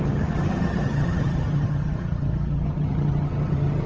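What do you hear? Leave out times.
Small motorcycle engine running at a steady speed while riding, heavily mixed with wind rush on the microphone.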